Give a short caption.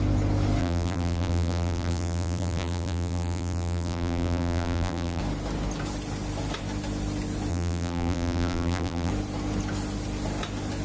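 Automatic cable cutting, stripping and crimping machine running.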